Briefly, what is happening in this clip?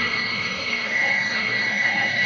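Webasto fuel-fired water heater running: a steady whine over a rushing noise.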